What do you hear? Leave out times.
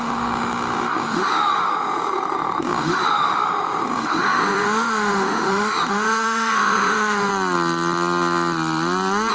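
Stihl chainsaw running at high revs while ripping lengthwise through a log in freehand milling.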